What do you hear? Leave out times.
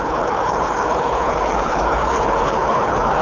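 Road traffic on a snow-covered road.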